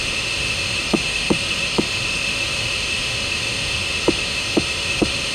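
Steady hum and hiss of the recording, with a series of light clicks: three about a second in, then six more about half a second apart from about four seconds in. The clicks fit footsteps for a walking LEGO C-3PO minifigure.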